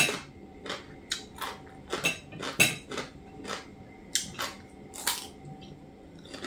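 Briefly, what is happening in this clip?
A meal of som tam (green papaya salad) being eaten: a spoon and fork clink and scrape on a plate again and again at an uneven pace, with chewing between mouthfuls.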